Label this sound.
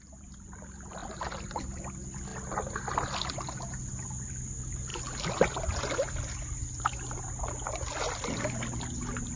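canoe paddle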